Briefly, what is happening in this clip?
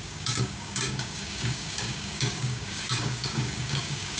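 Metal spatula scraping and clicking against a stainless steel wok as shredded chicken is stir-fried, in a dozen or so irregular strokes over a steady sizzle.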